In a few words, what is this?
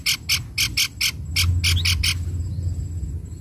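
babbler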